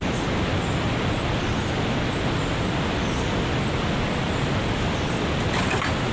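Steady hiss of forest ambience with a faint, high insect chirp repeating about twice a second. A few rustles come near the end, then the sound cuts off suddenly.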